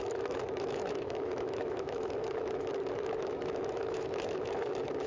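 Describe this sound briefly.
Steady rush of wind and road noise on a camera riding with a road bicycle in a race, with a constant hum running through it.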